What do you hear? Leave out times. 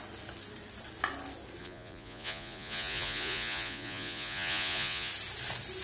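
Moringa-leaf dosa batter sizzling on a hot dosa tawa while a ladle spreads it out in circles, with a few light clicks of the ladle.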